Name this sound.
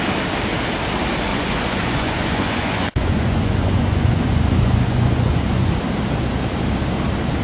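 ambient noise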